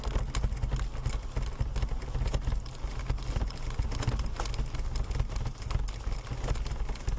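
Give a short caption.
Wheels rolling over a gravel path: a continuous, irregular crunching crackle over a steady low rumble.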